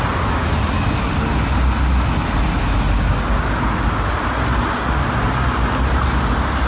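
Compressed air hissing through a service-station automatic tyre inflator into a car tyre as its pressure rises, loudest from about a half to three seconds in and starting again more faintly near the end, over a steady low rumble.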